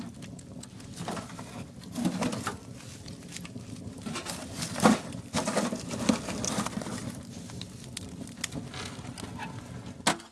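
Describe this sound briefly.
Wood fire crackling and popping in a small tent wood stove.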